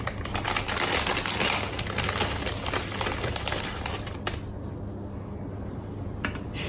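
Crinkling and rapid light clicks of dry spaghetti being handled for a few seconds. Near the end comes a brief rustle as a hand feeds more strands through the Thermomix TM6 lid onto its scale.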